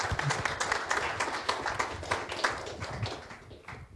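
Audience applauding, the clapping thinning out and stopping near the end.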